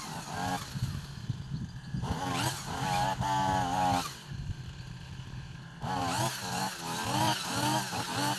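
Backpack brush cutter engine running as it cuts grass, its revs rising and falling. The revs drop back twice, about one and four seconds in, then pick up again.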